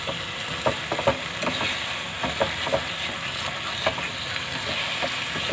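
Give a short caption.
Carrot halwa sizzling in a nonstick kadhai while a spatula stirs it.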